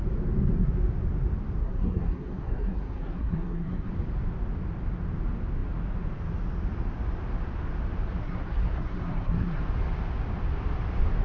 cemetery, shirakawa, tokyo - wooden sticks, moved by wind